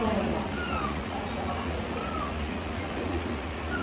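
A four-week-old kitten mewing several times in short, thin, high cries as liquid dewormer is squirted into its mouth from an oral syringe.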